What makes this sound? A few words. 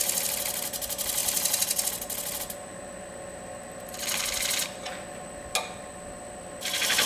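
wood lathe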